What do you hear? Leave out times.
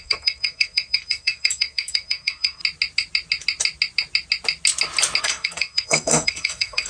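Ticking of a mechanical watch with a Seiko NH35A automatic movement, picked up by a timegrapher's microphone stand.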